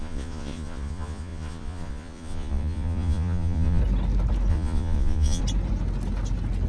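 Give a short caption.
Many wild budgerigars' claws tapping and scratching on the car's bonnet and windscreen, heard from inside the cabin.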